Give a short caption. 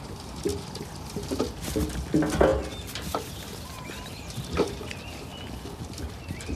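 Zwartbles sheep feeding at a metal trough.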